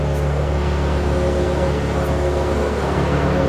Sound effects > Other mechanisms, engines, machines
woodchipper in use . about 5 minutes processing medium sized brush, branches, small logs. recorded with iphone app.
logging, machinery, MOTOR, woodchipper